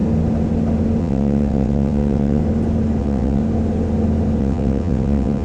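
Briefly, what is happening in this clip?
Car cabin noise while driving at a steady speed through a road tunnel: an even engine and tyre drone with a constant low hum.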